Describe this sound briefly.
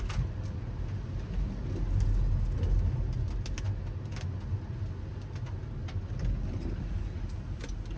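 Car driving in the rain.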